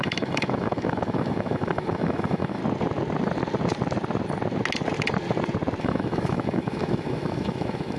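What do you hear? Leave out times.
Wind buffeting the microphone of a handlebar-mounted camera and tyre noise from a bicycle riding along a dirt path.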